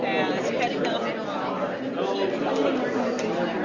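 Indistinct chatter of several people talking at once, a steady hubbub of overlapping voices with no clear words.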